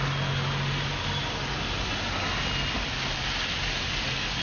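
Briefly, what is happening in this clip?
Busy city-street traffic: engines running close by.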